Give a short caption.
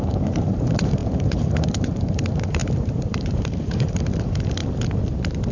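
Fire in a fireplace crackling faintly: scattered sharp pops, a few louder than the rest, over a low steady rumble of the flames.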